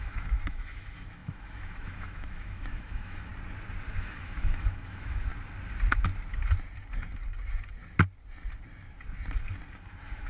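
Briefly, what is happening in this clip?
Downhill mountain bike clattering at speed over rough dirt, rocks and roots, with wind rushing over the helmet-mounted microphone and sharp knocks from impacts now and then.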